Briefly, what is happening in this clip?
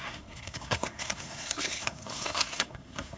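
Soft paper rustling and crinkling as small paper inserts are drawn from an envelope and a folded printed sheet is opened out, with a couple of sharp crackles.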